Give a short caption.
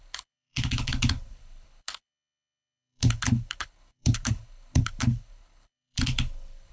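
Computer keyboard keystrokes and key taps, in short irregular runs of several taps with silent pauses between, each tap with a dull low thud.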